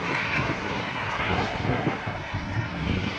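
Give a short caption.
The four CFM56 jet engines of an Airbus A340-300 at take-off thrust as it lifts off and climbs away: a loud, rough rumble that wavers in level.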